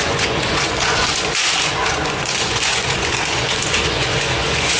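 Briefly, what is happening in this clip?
Chicken frying in a pan with a steady fine crackle, mixed with the crinkle of plastic seasoning sachets being handled and torn open.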